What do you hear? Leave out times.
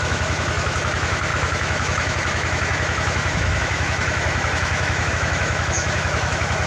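An engine running steadily: a low, evenly pulsing hum under a steady hiss, with a few faint clicks.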